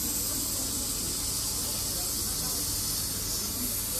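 Sleeper train running, heard from inside the carriage: a loud, steady hiss over a low rumble, cutting in abruptly just after the start.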